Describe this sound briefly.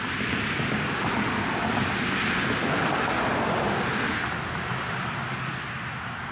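A vehicle driving past on the road.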